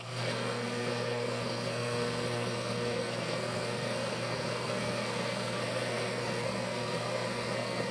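A Remington 100 forced-air kerosene torpedo heater starts the moment it is plugged in. Its fan motor spins up within half a second and then runs steadily, a hum under a loud rush of air. The heater is priming its fuel pump after being taken apart dry, so it is slow to fire.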